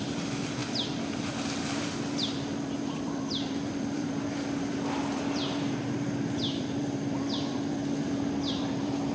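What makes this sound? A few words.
ambience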